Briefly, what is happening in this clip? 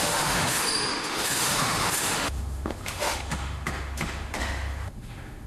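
A roll-up steel door being raised by its hand chain hoist, the chain and metal slats rattling.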